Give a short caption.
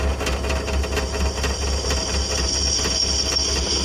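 Bench drill press motor running while the bit drills a forged steel ring.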